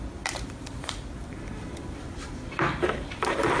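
Small clicks and taps from handling a twist-up aluminium perfume atomizer and its glass inner bottle: a few light clicks, then one sharper tap nearly three seconds in as it is set on the table, with a few faint clicks after.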